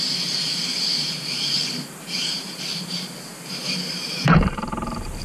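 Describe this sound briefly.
High-pitched whine of a Kyosho Mini-Z RC car's small electric motor and gears, rising and falling as it drives and drifts.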